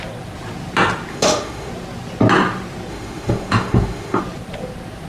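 A utensil clinking and knocking against cookware and the air fryer basket while raw chicken drumsticks are moved into the basket. About eight sharp knocks come at uneven intervals, the loudest about one and two and a half seconds in.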